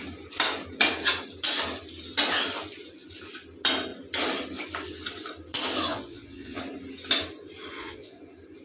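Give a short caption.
Flat metal spatula scraping and stirring thick mutton curry in a metal kadai.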